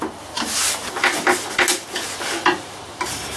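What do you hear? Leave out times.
A rag rubbing wood stain onto a pine board, a steady stream of quick rubbing strokes.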